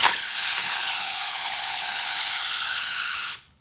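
Small battery-powered motor of a Hot Wheels Track Builder motorized lift running, a steady, hissy whir that starts abruptly just after the beginning and cuts off shortly before the end.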